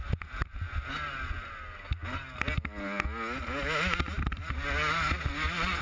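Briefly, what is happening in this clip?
Yamaha YZ125 two-stroke motocross engine revving up and down repeatedly as the bike is ridden around the track, with wind buffeting the helmet-mounted microphone.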